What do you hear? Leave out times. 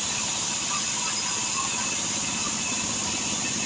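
Sawmill band saw running and cutting through a log lengthwise into boards: a steady high-pitched hiss from the blade in the wood, with a few low knocks as the cut board is handled.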